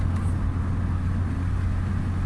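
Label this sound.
car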